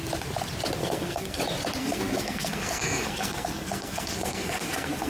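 Wood fire crackling in a clay chulha stove: a steady run of small, irregular pops from burning split sticks.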